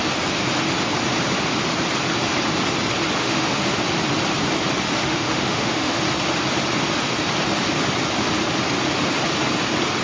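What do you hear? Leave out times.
Steady, unchanging rushing noise with a low hum running through it.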